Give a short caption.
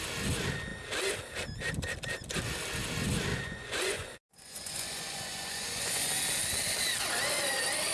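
Power drill with a 1/4-inch driver running in several runs, driving self-drilling screws with neoprene washers through aluminum roof flashing.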